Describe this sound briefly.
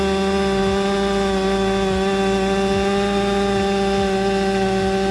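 Stihl 462 chainsaw with a dual-port Bark Box muffler cutting through a tan oak log at full throttle, steady under load.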